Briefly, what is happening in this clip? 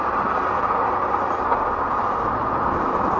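Steady engine and road noise of a car in slow traffic, picked up by a dashcam behind the windshield, with no distinct events.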